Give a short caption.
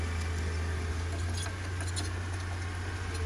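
Heavy diesel engine of earthmoving machinery running steadily with a deep rumble.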